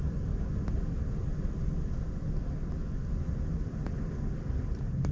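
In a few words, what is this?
ship engine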